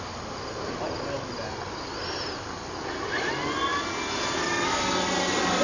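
Electric motors and propellers of a large twin-boom radio-controlled P-38 Lightning model flying past, getting louder as it approaches, with a whine that rises in pitch in the second half.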